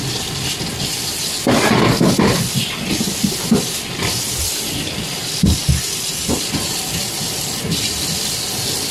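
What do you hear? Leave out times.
Kitchen tap running steadily into a stainless steel sink while dishes are rinsed under it, with a few short knocks and clatters as a wooden cutting board and a pot lid are handled against the sink.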